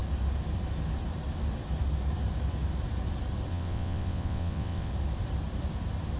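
Steady low rumble of workbench room tone, with a few faint light ticks from small parts being handled.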